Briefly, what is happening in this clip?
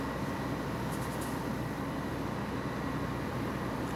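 Steady drone of idling vehicle engines, unbroken.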